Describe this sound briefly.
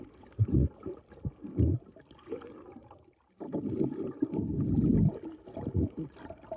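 Muffled water sloshing and gurgling against a phone filming underwater, coming in irregular low surges with short quiet gaps.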